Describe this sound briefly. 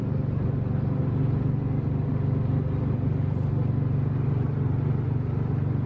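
Engine of an amusement-park ride car running at a steady, even speed as the car drives along the ride's course.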